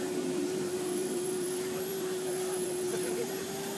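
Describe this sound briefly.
Chrysler Turbine Car's A-831 gas turbine engine running with a steady whine over a rushing hiss, like a vacuum cleaner.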